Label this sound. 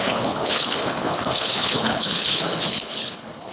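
footsteps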